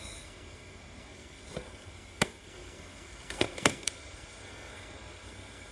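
A handful of sharp plastic clicks and knocks from handling an industrial teaching pendant, over a steady low hum.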